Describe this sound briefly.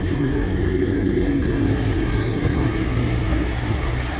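BMW F800GS parallel-twin engine running while riding, over a steady rush of wind noise.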